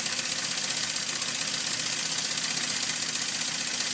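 Several small brass model steam engines running together on compressed air: a steady, rapid chatter of exhaust puffs with a constant hiss of air.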